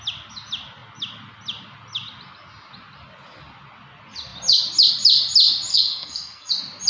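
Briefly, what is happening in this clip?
Baby chicks peeping.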